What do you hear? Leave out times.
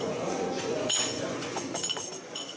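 Crockery clinking as coffee cups, saucers and spoons are set out on trays.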